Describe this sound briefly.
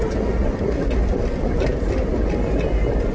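Steady low rumble of road and engine noise inside a moving car's cabin, with a few faint ticks.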